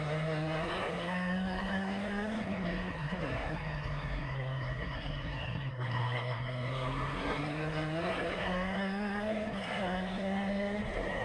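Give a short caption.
Porsche 911 GT3 R's naturally aspirated flat-six engine heard from inside the cockpit, its pitch climbing and falling again and again as the car accelerates, shifts gears and slows.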